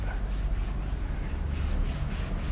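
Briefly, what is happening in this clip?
A classroom board being wiped with a duster.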